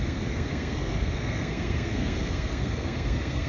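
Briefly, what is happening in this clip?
Steady outdoor background hiss, like wind or distant rushing water, with a few faint brief sounds now and then.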